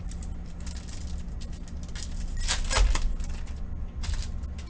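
Foil wrapper of a Panini Prizm UFC trading-card pack crinkling and tearing as it is ripped open and the cards are handled, in short scratchy bursts. The loudest crinkle comes about three seconds in, and another comes near the end, over a steady low hum.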